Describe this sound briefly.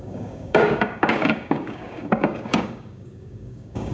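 Clear acrylic organiser box being handled and set down on a desk.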